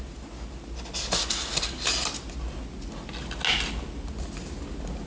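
Cardboard packaging of a phone box being handled: the white inner lid and tray lifted out and set down, with short rustles and card-on-card scraping and one sharp tap a little past halfway.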